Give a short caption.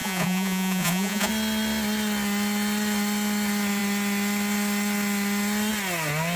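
Stihl two-stroke chainsaw running at high revs while cutting wood.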